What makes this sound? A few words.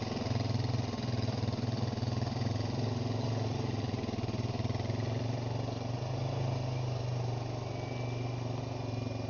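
ATV engine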